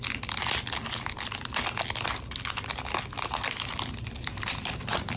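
Foil wrapper of a Pokémon Champion's Path booster pack crinkling and tearing as it is worked open by hand, a dense run of crackles that dies down near the end once the pack is open.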